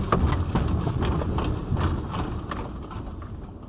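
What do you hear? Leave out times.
A car rattling and knocking over a low rumble as it shakes on a highway overpass in a strong earthquake, heard from inside the car.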